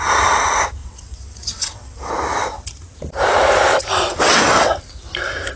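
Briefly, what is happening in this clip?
Short puffs of breath blown over a cooked egg while it is peeled by hand, a dozen or so separate breathy bursts.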